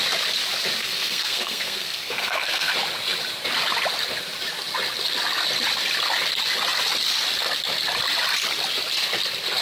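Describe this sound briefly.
Shallow pond water splashing and trickling as a mosquito net full of water hyacinth is lifted and worked by hand, with scattered crackles and several louder splashes.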